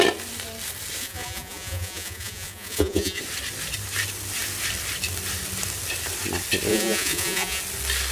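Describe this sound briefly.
Fried rice sizzling in oil as a metal spatula scrapes and tosses it around a metal wok, with a few louder clanks of spatula against the wok.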